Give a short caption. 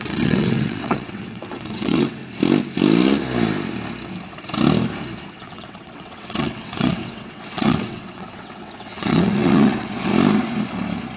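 Healey Silverstone's Riley four-cylinder engine revved in repeated short bursts of throttle as the car is manoeuvred, pitch rising and falling with each blip, with some clatter.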